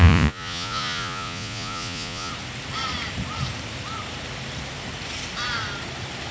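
A car driving past with wind rumbling on the microphone, cutting off abruptly about half a second in. Then crows cawing in short repeated calls, a run of them over the next few seconds and another burst of caws near the end.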